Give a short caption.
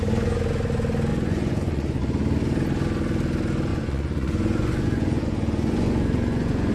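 Side-by-side UTV engine running under load while driving through deep snow, easing off briefly a few times.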